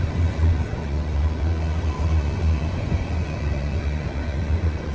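Freight train of tank cars rolling past at close range: a steady low rumble of wheels on the rails.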